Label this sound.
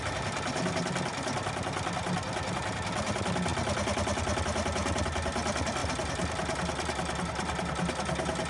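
embroidery machine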